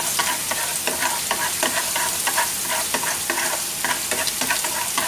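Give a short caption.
Minced garlic frying in hot oil in an aluminium wok, stirred so that a utensil clicks against the pan.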